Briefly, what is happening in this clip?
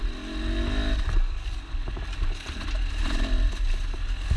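Dirt bike engine revving up and down again and again under hard riding, with clatter and scraping from the bike over rough ground.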